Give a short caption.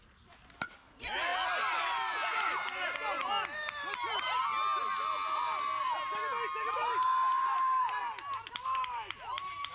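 Crowd at a youth baseball game: many overlapping voices of children and adults shouting and chanting from the sidelines.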